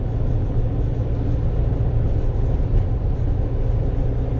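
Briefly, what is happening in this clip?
Steady engine and road rumble heard inside the cab of a Fiat Ducato van as it drives along a road.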